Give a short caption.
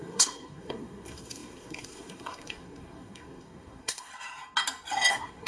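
A whisk stirring a strawberry and gelatin mixture in a metal saucepan.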